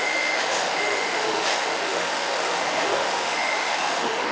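Radio-controlled model dump truck driving, its electric drive and gearbox running steadily, with a thin whine that comes and goes in short spells.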